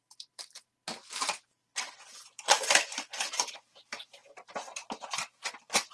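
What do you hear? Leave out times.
Plastic and foil wrapping being torn open and crinkled in short, irregular bursts with brief pauses between, as trading-card boxes and packs are unwrapped.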